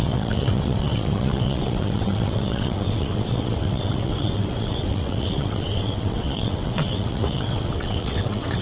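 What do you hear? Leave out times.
Crickets chirping in a steady, pulsing trill.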